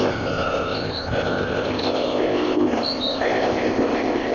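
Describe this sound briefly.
Fabric rustling and knocks as a phone is pushed into a shirt pocket.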